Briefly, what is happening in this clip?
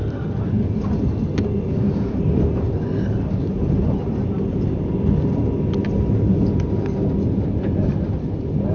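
Rossiya passenger train running, heard from inside the carriage: a steady low rumble of wheels on the rails with a few faint clicks.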